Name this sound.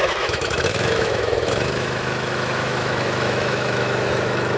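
lawn mower engine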